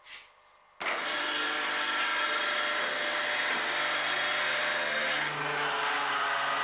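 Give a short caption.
A wooden herring barrel being handled, with scattered knocks and clunks.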